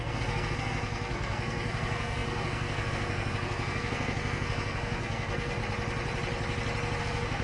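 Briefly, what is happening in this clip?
Huayee SHY360 mini skid steer's engine running steadily.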